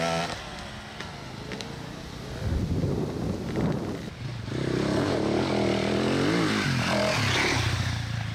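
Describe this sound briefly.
Off-road motorcycle engines revving, rising and falling in pitch over and over as the throttle is worked.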